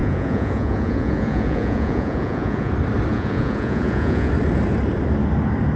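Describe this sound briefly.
Steady outdoor background rumble and hiss with a faint low hum, even throughout with no distinct events.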